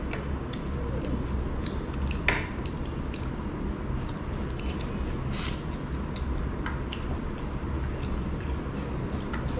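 Eating sounds from two people eating mutton curry and rice with their hands: wet squishy chewing, lip smacks and many small scattered clicks, with one sharper click about two seconds in.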